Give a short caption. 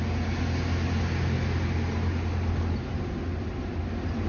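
A road vehicle's engine drone and road noise heard from inside the cab while cruising.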